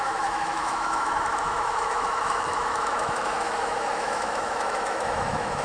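Märklin gauge 1 model diesel locomotive running along garden track with a coach, giving a steady mechanical hum. Low wind rumble on the microphone comes in near the end.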